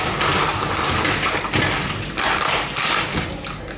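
Paper fast-food wrappers crinkling and rustling as burgers and fries are unwrapped and handed out, in several short bursts.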